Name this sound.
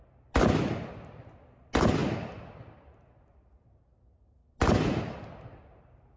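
rifle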